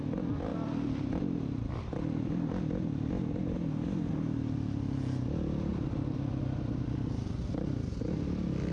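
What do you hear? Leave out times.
Quad (ATV) engine heard on board, riding at low speed.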